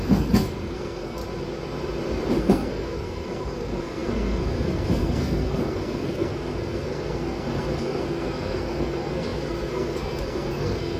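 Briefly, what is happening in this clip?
Intercity express train running through an underground tunnel.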